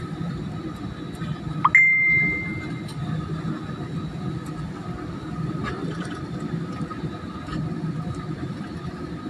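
Steady low rumble inside an airliner cabin on the ground, engines and ventilation running. About one and a half seconds in, a single loud ding rings out for about a second and fades.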